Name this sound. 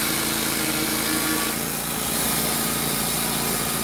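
sawmill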